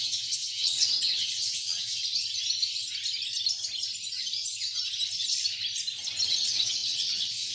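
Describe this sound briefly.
Caged European goldfinches singing: a continuous, fast, tinkling twitter of high notes with no pauses.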